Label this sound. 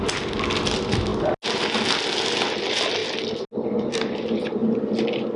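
plastic wrapping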